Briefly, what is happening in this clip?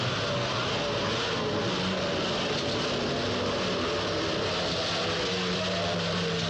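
Several motorcycle engines at racing speed, their pitches swooping up and down as the riders rev and shift, overlapping one another throughout, over a steady hiss.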